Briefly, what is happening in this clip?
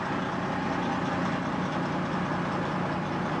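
Semi-truck diesel engine idling steadily.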